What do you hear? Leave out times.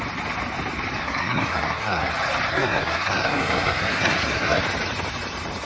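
1984 International 1754 dump truck's engine running as the truck drives a loop on gravel, pulling away and coming back.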